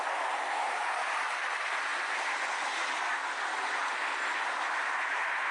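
A huge flock of crows cawing all at once, a steady dense din in which the single calls blur together.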